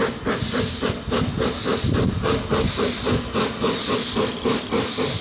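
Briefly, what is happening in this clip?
BR Standard Class 4MT 4-6-0 steam locomotive No 75078 approaching under steam with a passenger train: a steady rhythm of exhaust chuffs with steam hiss, growing louder as it nears.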